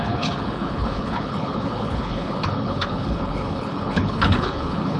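Steady noisy din of a street food stall, broken several times by short sharp clinks of a steel ladle against steel pots and plates as chhole are served.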